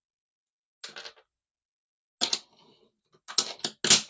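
A wooden fingerboard clacking on a desk top: a short scrape about a second in, then from about halfway a quick run of sharp clicks and knocks as the board's tail and wheels hit the desk.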